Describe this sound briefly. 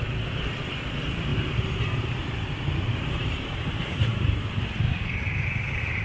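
Motor scooter traffic at low speed: many small scooter engines and tyres give a steady low rumble.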